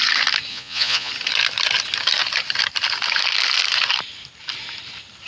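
Plastic packaging crinkling in quick irregular crackles as a foil chips packet is grabbed and pushed into a thin plastic carrier bag, falling quiet about four seconds in and starting again near the end.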